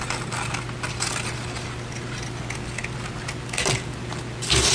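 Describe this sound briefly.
Scissors snipping paper, cutting out a small circle: faint, quick snips.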